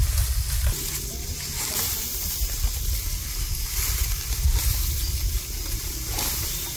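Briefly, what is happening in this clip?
Dry, ripe upland rice stalks and panicles rustling and crackling as they are harvested and bunched by hand, with frequent sharp crisp snaps over a steady hiss.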